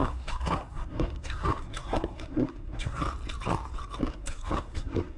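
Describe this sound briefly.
A person crunching and chewing frozen green ice cubes close to a clip-on microphone: a steady run of sharp, irregular crunches as the ice is bitten and ground between the teeth.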